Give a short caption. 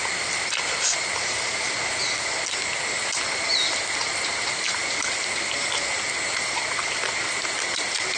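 Steady high insect chorus holding two even pitches, with scattered sharp clicks and crackles of hands tearing apart a roast chicken and of eating.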